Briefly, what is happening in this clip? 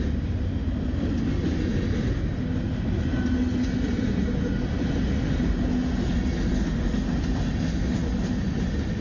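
Norfolk Southern manifest freight train rolling past, its railroad cars making a steady, unbroken sound.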